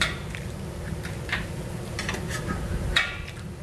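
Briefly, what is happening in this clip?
Metal spatula scraping and clinking on a steel flat-top griddle while a sheet of egg is folded into a rolled omelette, several separate clinks and scrapes over a steady low hum.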